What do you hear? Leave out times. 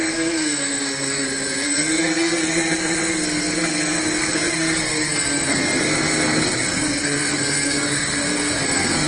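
Quadcopter motors and propellers heard from the craft's own camera, with its props not yet balanced.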